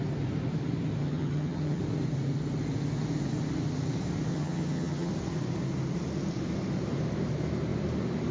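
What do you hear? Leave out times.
A pack of small racing karts running laps together, their Briggs & Stratton Animal single-cylinder engines blending into one steady, continuous drone, heard inside a large arena hall.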